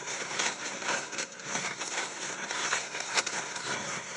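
Plastic bag of frozen shredded hash browns crinkling with irregular crackles as it is emptied into a mixing bowl.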